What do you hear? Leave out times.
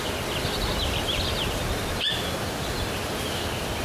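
Small songbirds chirping, trilling and warbling over a steady outdoor background hiss.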